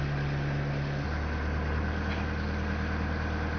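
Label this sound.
boat engine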